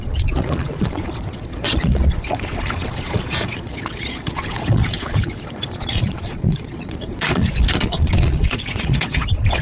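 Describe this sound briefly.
A net full of small fish being handled aboard a small wooden boat: irregular rustling, splashing and scattered knocks against the hull, with no engine running.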